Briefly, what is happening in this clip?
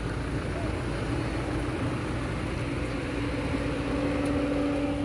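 Crowd and traffic noise: a steady din of many people's voices mixed with running car engines.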